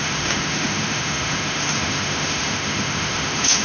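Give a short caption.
Small metallic clicks and clinks as a screw on a screwdriver bit is handled against a sheet-metal frame.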